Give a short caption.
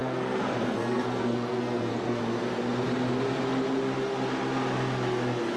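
DAF 95 pulling truck's diesel engine running flat out under load as it drags a pulling sled, loud and steady.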